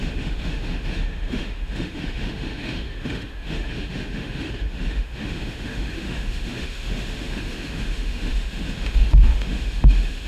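Steady din from a large crowd of children, with wind buffeting the microphone and two low thumps near the end.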